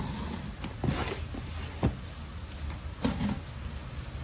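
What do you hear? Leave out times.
Hands handling a cardboard shipping box.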